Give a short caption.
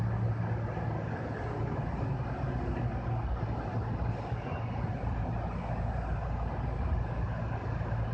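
Kintetsu 6020-series electric train running, heard from behind the driver's cab: a steady low motor hum over rolling rumble from the rails.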